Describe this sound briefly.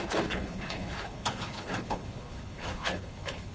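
Clicks and light knocks of an NVIDIA Quadro graphics card being handled and pushed into a PCIe slot on a metal carrier.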